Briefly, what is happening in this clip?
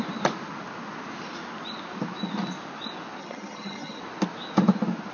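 Plastic bat hitting wiffle balls off a batting tee.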